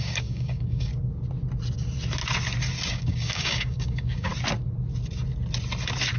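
A deck of reading cards being shuffled and handled: irregular papery rustles, scrapes and a few sharp snaps, the sharpest about two seconds in, over a steady low hum.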